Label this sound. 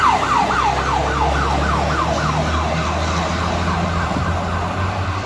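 fire engine siren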